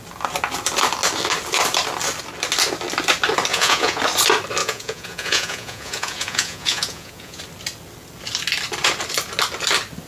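Stiff plastic blister packaging crinkling, crackling and clicking as it is worked open by hand to free a 1/64 diecast truck. It goes quiet for a couple of seconds in the middle, then crackles again near the end.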